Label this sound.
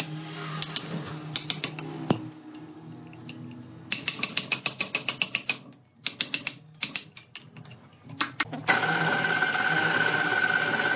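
wood lathe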